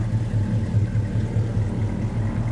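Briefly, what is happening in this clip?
Engine of a 1940s Chevrolet coupe street rod idling steadily at the tailpipe.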